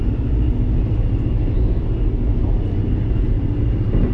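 Sleeper train running at speed, heard from inside the carriage: a steady low rumble with a faint, high, steady tone above it.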